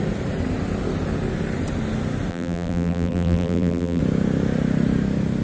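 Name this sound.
traffic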